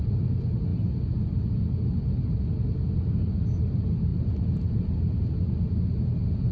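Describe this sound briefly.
Steady low rumble of airflow and engines heard inside the cabin of an Airbus A350-1000 airliner in flight on descent, with a faint steady high whine above it.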